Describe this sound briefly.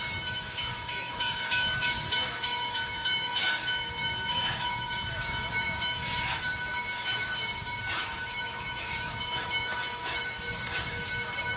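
Pennsylvania Railroad 0-6-0 steam locomotive working slowly.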